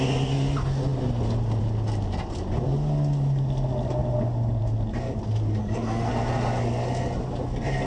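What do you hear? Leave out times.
1980 Volvo 242's B23 turbo-intercooled four-cylinder engine, heard from inside the cabin while the car is driven hard, its pitch climbing and dropping repeatedly as the throttle opens and closes. Tires squeal briefly at several points in the corners.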